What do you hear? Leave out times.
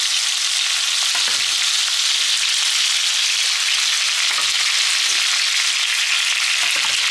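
Potato fries sizzling steadily in hot oil in a skillet. Short knocks come now and then as metal tongs turn the fries in the pan.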